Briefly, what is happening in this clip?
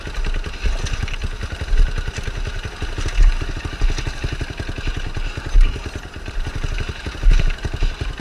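Dirt bike engine running under varying throttle on a rough trail.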